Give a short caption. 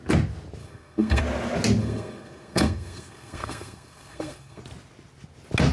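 Wooden cabinet drawers on metal slides being pulled open and pushed shut, with a sharp knock each time one closes. There are three loud knocks.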